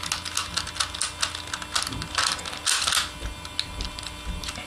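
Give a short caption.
Megaminx puzzle being turned by hand.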